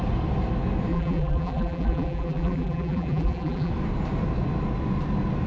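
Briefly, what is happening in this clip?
Dubai Metro electric train heard from inside the carriage while it runs along the elevated track: a steady, even rumble with a constant hum.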